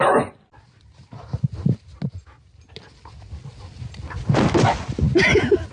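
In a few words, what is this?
dog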